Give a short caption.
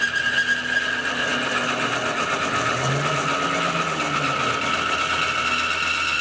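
Tormach PCNC 1100 CNC mill thread-milling a 1018 steel bar with a 60-degree single-form V cutter on the first pass. It gives a steady high-pitched whine and cutting squeal, with lower tones that rise and fall and the hiss of flood coolant.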